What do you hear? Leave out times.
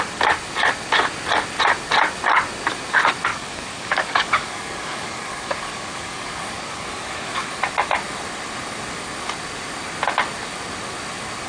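Short clicks and rattles of a Lynxx 40 V chainsaw being put together by hand: its Oregon saw chain handled on the guide bar and the plastic side cover fitted.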